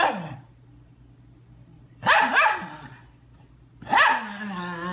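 Dogs play-fighting, with short, sharp play barks: one at the start, two close together about two seconds in, and one just after four seconds that trails into a long, drawn-out, falling call.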